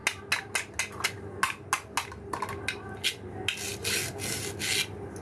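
Hard plastic toy fruit and vegetable pieces clicking and tapping against each other as they are handled, about three or four clicks a second. About three and a half seconds in there is a longer rasp as the halves of a toy cabbage, held together by hook-and-loop tape, are pulled apart.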